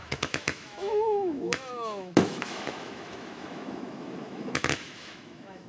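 Aerial fireworks going off: a quick run of four sharp cracks, a loud bang a little over two seconds in, and another cluster of cracks about four and a half seconds in.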